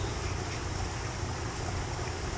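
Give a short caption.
Steady rushing of water running in a small aviary stream, with a few faint, brief bird chirps scattered through.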